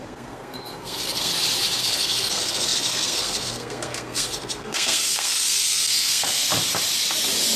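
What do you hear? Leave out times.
Two long stretches of steady, high hissing, like a spray or sizzle.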